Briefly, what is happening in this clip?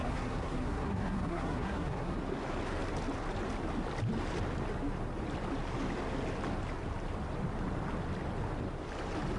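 Steady rush of wind and waves out on the water.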